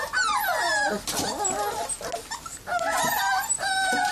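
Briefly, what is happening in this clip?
A group of small white puppies whining and whimpering nonstop, many short high-pitched cries overlapping one another.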